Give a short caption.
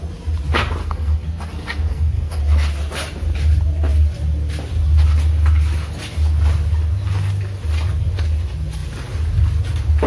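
Low, uneven rumbling on the microphone, broken by a few sharp knocks.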